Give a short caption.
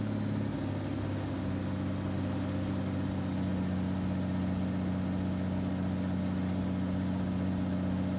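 Turbocharged diesel engine of an International hot farm pulling tractor at full throttle under the load of the sled, its pitch wavering up and down.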